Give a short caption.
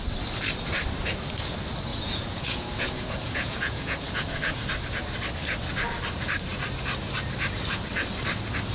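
A dog snuffling and panting in many short, irregular bursts as it noses a brick through loose dirt.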